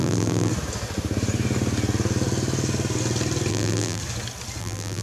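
An engine running steadily off-picture: a low pulsing hum that dips briefly about half a second in and grows quieter about three and a half seconds in.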